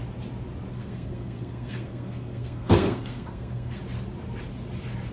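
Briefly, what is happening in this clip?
Harbor Breeze Pawtucket ceiling fan running with a steady low motor hum and faint scattered clicks, the noise it makes after being wobbly.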